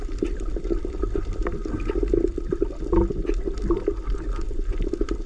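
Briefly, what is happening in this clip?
Water swirling and bubbling around an underwater camera, muffled and continuous.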